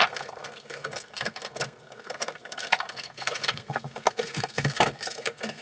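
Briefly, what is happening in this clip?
Dense, irregular clicks, taps and rattles of hands working on a PC case: handling the metal case and taking out a case fan with a screwdriver.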